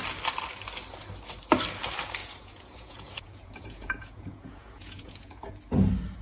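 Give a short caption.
Salad being tossed with kitchen tongs in a wooden bowl: wet, squishy rustling of lettuce, chicken and creamy dressing in irregular strokes, with now and then a sharp click of the tongs.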